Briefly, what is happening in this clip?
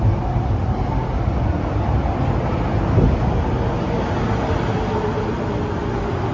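Osaka Metro 23 series subway train pulling in: a loud low rumble of wheels on rail.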